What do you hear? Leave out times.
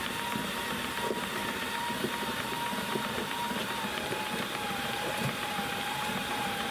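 Electric drill driving a 3D-printed twin-shaft compost shredder, its motor whining steadily while the cutters crunch through chunks of food scraps.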